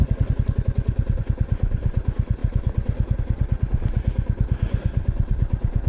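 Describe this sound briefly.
Royal Enfield Classic 350's single-cylinder engine running at low speed with a steady, even beat.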